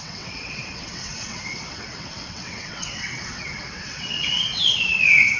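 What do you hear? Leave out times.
Bird calling: a few faint chirps.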